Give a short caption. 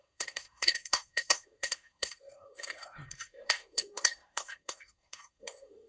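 A metal spoon clinking and scraping against a stainless steel basin as dessert ingredients are scooped and spread, with a couple of louder knocks.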